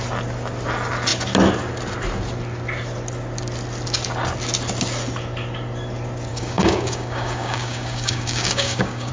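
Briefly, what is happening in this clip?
A kitten playing with a feather wand toy.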